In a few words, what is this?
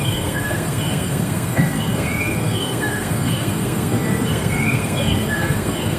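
chirping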